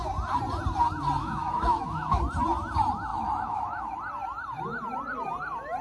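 Several ambulance sirens sounding together: a fast yelp rising and falling about three times a second over a steadier tone, giving way about four and a half seconds in to slower wails and a falling tone near the end.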